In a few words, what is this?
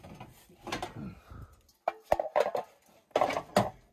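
hubcaps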